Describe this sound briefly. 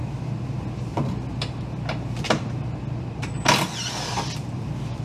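Cordless drill run in short bursts on the freezer-frame bolts while a wrench holds the nuts, with sharp metallic clicks and knocks of the wrench and bolt.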